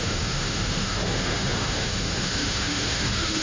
Praha, Belehradská, Tram #6
strange sounds in tram #6 while driving downhill